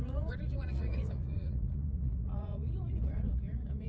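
Steady low rumble of road and engine noise inside a moving car's cabin, with voices talking over it.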